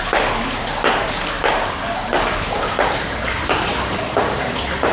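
High-heeled shoes clicking on a tiled floor in a steady walk, about nine even steps with a short echo after each, growing fainter as the walker moves away.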